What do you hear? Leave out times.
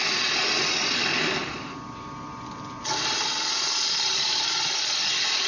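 Bowl gouge cutting across the face of a spinning wooden plate on a lathe, a steady hiss of wood being shaved in four long passes. Between passes the cutting noise drops away briefly and only the lathe's steady hum remains.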